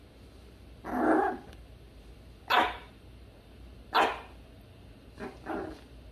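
Maltese puppy barking, a puppy that has just learned to bark: first a longer, lower bark, then two sharp, loud yaps, and two softer quick ones near the end.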